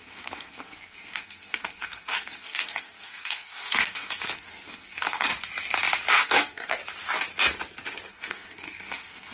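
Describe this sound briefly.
Bubble wrap crinkling and rustling as it is pulled and peeled off a stack of wrapped plates.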